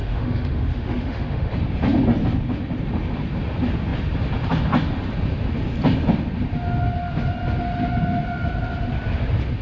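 Passenger train running at speed, heard from inside the coach: a steady rumble with wheels clacking over rail joints about 1.5, 4.5 and 5.5 seconds in. A steady tone sounds for about two seconds near the end.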